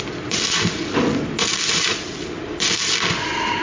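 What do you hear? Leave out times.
Stick (shielded metal arc) welder tack-welding steel hinges.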